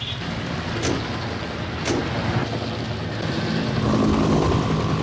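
A vehicle engine runs steadily and grows louder about three and a half seconds in. Two sharp cracks come about a half and one and a half seconds in.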